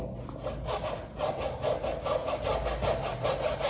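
A sanded No. 12 paintbrush rubbing paint onto cotton cloth in faint, repeated short strokes.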